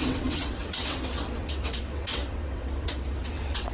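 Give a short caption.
A string of sharp clicks and knocks.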